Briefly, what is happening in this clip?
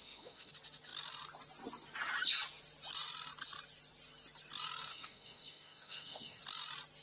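Insects chirring steadily and high-pitched.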